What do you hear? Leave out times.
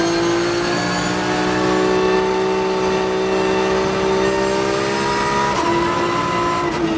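Porsche 991.2 GT3 Cup race car's 4.0-litre flat-six at high revs under hard acceleration, heard from inside the cockpit.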